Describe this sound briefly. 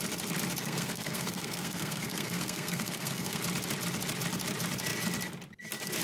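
Lego pneumatic engine running fast on compressed air, a rapid clatter of valves and puffing exhaust air that stops and starts again several times as the air valve is switched.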